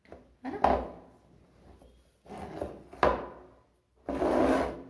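Handling noise from a small box on a stone tabletop: two knocks with scraping tails as it is set down and moved, then a short rubbing hiss near the end as hands brush over it.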